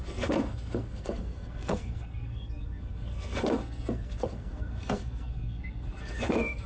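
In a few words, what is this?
toy fruit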